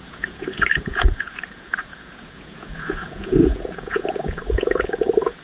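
Underwater sounds in a seagrass bed. Scattered sharp clicks and pops come in a cluster about half a second in, then a low thump, then a rapid buzzing run of pulses over the second half that stops just before the end.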